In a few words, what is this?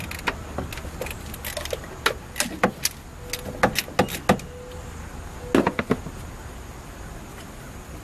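socket wrench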